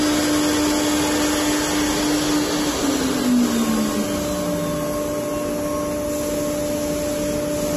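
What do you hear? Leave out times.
HT-R3 three-spindle CNC nesting router running, its spindle motors giving a steady whine over the rushing noise of cutting and dust extraction as it routes a door-panel pattern into a wood board.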